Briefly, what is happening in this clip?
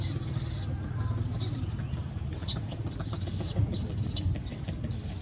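Baby macaque crying in repeated short, high-pitched squeals and screams, the distress cry of an infant being handled roughly by its mother, over a steady low hum.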